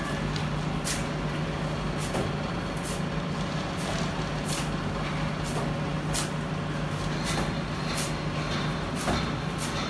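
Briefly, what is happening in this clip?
A steady low engine hum, with scattered sharp clicks and scrapes of a straightedge being worked over wet cement plaster on a wall.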